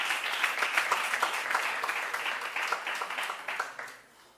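Audience applauding: many hands clapping, thinning out and dying away near the end.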